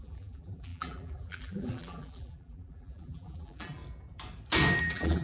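A few light clicks of a zip tie being cut, then, about four and a half seconds in, a loud metal clank with a brief ring as the metal grill guard insert is swung forward against its frame.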